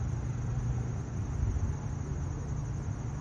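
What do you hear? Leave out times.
Outdoor crowd ambience: a low rumbling murmur with a few faint scattered voices, under a steady high-pitched insect drone.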